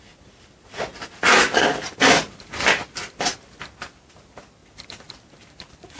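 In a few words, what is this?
knife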